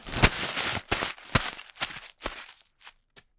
A sheet of paper is scrunched up into a ball in this sound recording
ball, crumpled, paper, scrunched, wastepaper